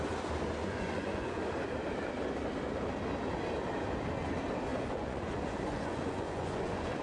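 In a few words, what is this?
freight train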